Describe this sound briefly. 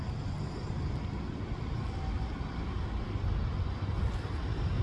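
City transit buses driving off and turning, their engines giving a steady low rumble over street traffic.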